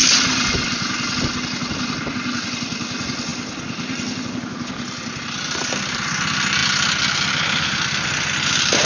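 Snowmobile engine starting up and running cold, not yet warmed up after sitting for an hour on the ice. It runs with a steady, fast pulsing note and is revved up louder near the end.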